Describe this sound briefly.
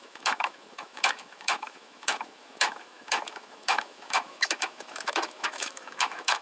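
Hand staple gun driving half-inch staples through hardware cloth into a wooden 1x2 frame.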